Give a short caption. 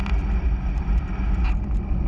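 Steady rush of wind buffeting a handlebar-mounted camera's microphone on a fast mountain-bike road descent, mixed with the hum of hard-inflated all-terrain tyres on asphalt. A couple of brief knocks come through the noise.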